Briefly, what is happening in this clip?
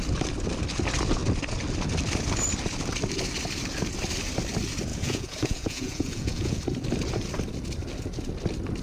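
Mountain bike rolling fast down a rough dirt trail strewn with leaves and pine needles: tyres crunching and the bike rattling over the bumps without pause, with wind rumbling on the camera microphone.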